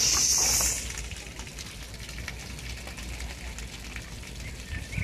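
A short burst of steam hissing from a steam locomotive, less than a second long, followed by a faint low rumble.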